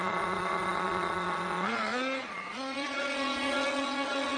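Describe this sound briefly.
HSP 94102 nitro RC touring car's small two-stroke glow engine revving hard as the car is driven, its pitch swelling up and down with the throttle.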